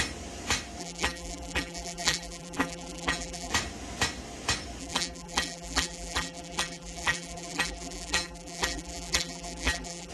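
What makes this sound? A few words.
hammer on anvil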